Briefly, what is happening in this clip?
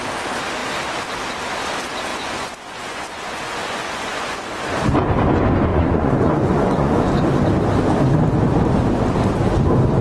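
Thunderstorm at night: rain hissing steadily.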